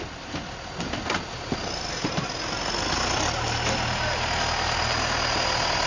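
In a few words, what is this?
truck engine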